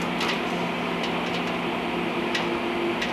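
A steady low hum with a handful of faint, irregular light ticks.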